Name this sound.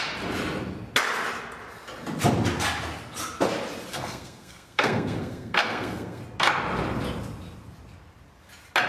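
banging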